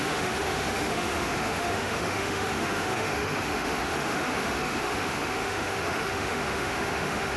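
MacNeil/PECO mini tunnel car wash running: spinning wash brushes and water spray make a steady dense rush with a low hum underneath.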